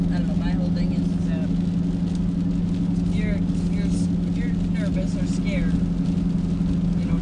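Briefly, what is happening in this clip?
Steady engine and road drone inside a Jeep's cabin at highway speed on a wet road, an even low hum with no change in pitch.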